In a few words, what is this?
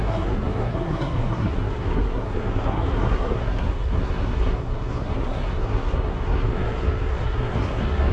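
traffic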